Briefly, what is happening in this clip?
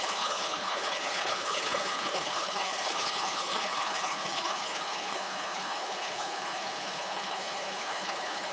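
Philips HP8116 hair dryer running steadily, with the whine of its small fan motor over the rush of air.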